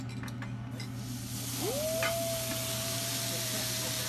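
Food sizzling loudly on a teppanyaki griddle, the hiss swelling about a second in, over a steady low hum. About two seconds in, a clear whistle-like tone slides up and then holds at one pitch.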